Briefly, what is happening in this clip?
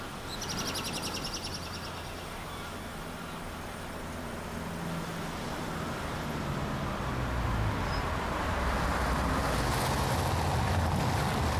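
A pickup truck approaches and drives past.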